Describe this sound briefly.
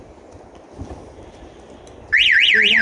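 Starline Solaris car alarm siren set off by a door being opened while the alarm is armed.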